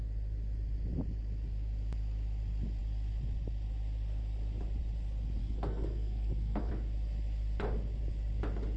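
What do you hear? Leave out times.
Wind buffeting the microphone in a steady low rumble.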